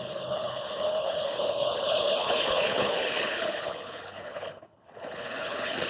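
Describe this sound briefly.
American Lawn Mower Co. 1304-14 14-inch five-blade push reel mower being pushed through grass, its spinning reel blades whirring as they cut.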